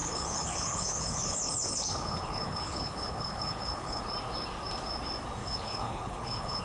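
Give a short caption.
Insects trilling steadily in a quick even pulse.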